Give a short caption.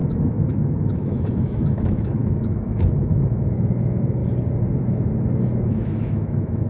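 A car being driven, heard from inside the cabin: a steady low rumble of engine and road noise.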